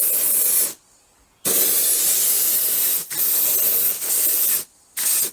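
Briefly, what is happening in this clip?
Compressed-air gravity-feed spray gun spraying paint.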